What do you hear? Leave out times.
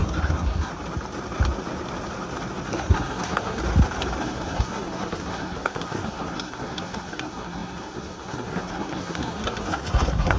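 Heavy rain falling steadily, heard from inside a car, with many small raindrop ticks.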